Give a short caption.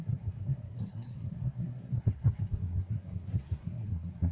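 Powered woofer speaker playing from a USB stick, putting out a loud, uneven low rumble with little clear sound above it: a garbled output that marks the unit as faulty.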